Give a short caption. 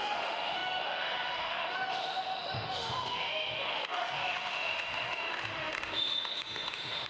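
Basketball game in a hall: the ball bouncing on the wooden court and players' voices calling out.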